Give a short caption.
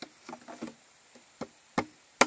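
Irregular sharp knocks and taps, some much louder than others.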